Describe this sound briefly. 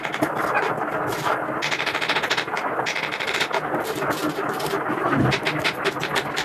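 Kitchen knife chopping bell pepper on a wooden cutting board.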